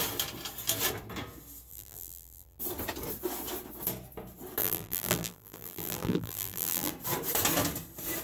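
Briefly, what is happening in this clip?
Close, irregular rubbing and scraping of hands and sheet metal against a wood-stove pipe while a sheet-metal collar is fitted, with clicks and knocks mixed in. A low steady hum comes first.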